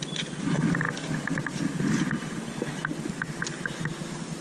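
Handling noise from a lip-grip fish scale clamped on a largemouth bass: about a dozen short clicks and light metallic taps, some with a brief ring, while the fish is weighed.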